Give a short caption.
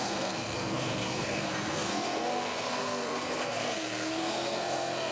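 Big-block V8 of a Mazda-bodied mega mud truck running hard at high revs as it churns through a mud pit.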